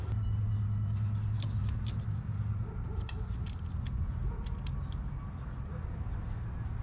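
Light clicks and taps of parts and tools being handled while fitting components in an engine bay, over a steady low hum that is loudest in the first few seconds.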